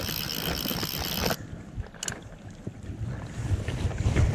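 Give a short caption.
Fly reel's ratchet clicking rapidly and unevenly as a hooked salmon takes line or is played, over a steady rush of noise.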